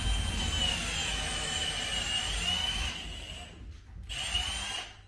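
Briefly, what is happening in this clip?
Cordless drill driving a long bit up into the ceiling boards.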